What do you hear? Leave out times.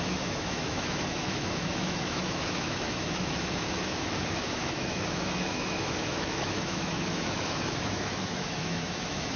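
Wohlenberg 137 paper-cutting line running: a loud, even hiss with a low hum underneath and a faint steady high whine.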